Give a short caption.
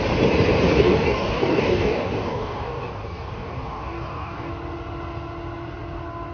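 Coaches of a passing Indian Railways express train, pulled by a diesel locomotive, rattling by at speed with an even clickety-clack over the rail joints.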